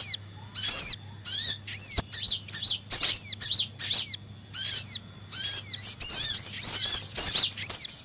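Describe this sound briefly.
Sunbird lure recording: rapid, high-pitched chirping and twittering, the agitated ('ribut') calls of the kolibri ninja (Van Hasselt's sunbird) combined with sogon (sogok ontong) calls. The chirps come in dense runs broken by short gaps.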